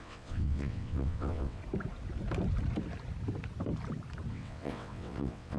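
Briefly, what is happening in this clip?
Kayak paddling: paddle blades dipping and splashing in the water, with irregular knocks and splashes against an inflatable kayak.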